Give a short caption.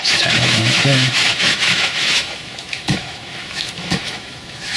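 Handling noise.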